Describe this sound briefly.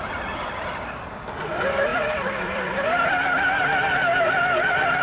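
Radio-controlled scale crawler's electric motor and gears whining, the pitch rising and falling with the throttle.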